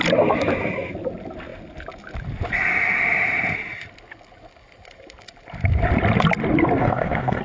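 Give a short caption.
Scuba regulator breathing heard underwater.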